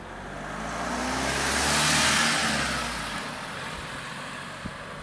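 Panel van driving past close by, its tyre noise and engine rising to a peak about two seconds in and then fading as it moves away over the crossing.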